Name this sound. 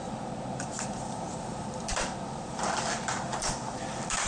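paint pen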